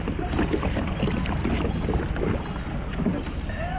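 Water splashing and sloshing around a paddled kayak in irregular bursts, with wind rumbling on the microphone.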